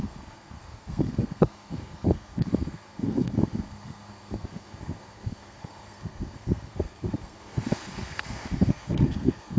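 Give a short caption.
A breeze buffeting the microphone in irregular low thumps.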